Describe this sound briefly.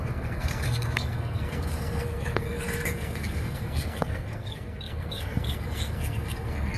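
A flock of great-tailed grackles calling.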